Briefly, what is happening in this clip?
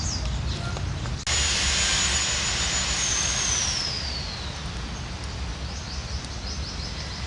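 Outdoor background noise with a steady low rumble and a few faint bird chirps.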